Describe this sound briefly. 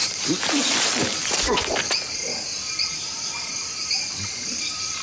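Film sound-design night-jungle ambience: crickets and other insects chirping and trilling steadily.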